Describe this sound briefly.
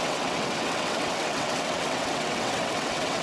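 Long strings of firecrackers going off at once.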